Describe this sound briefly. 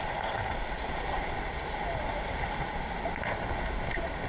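Bubble curtain's air bubbles streaming up through river water, heard underwater: a steady rushing hiss with scattered short ticks.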